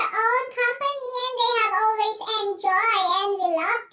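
A high-pitched singing voice, childlike in pitch, holds long wavering notes in phrases with short breaks between them.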